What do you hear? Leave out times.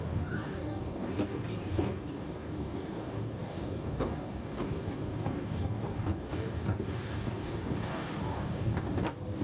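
Corris Railway narrow-gauge passenger coach running along the track: a steady rumble of the wheels on the rails, with frequent clicks over the rail joints.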